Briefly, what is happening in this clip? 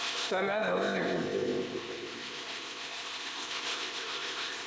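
Steady hissing noise.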